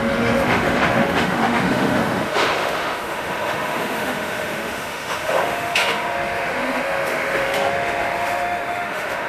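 Steady industrial machine noise with a faint running hum and a few sharp knocks and clatters, about three in all.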